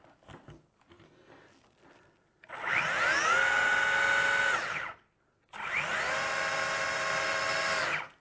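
Electric motor and drivetrain of an Axial Yeti Score trophy truck RC model, run on a stand with the wheels spinning free: three throttle bursts, each a whine that rises, holds a steady high pitch for a couple of seconds, then falls away. The third burst is still going at the end. Before them come a few faint handling clicks.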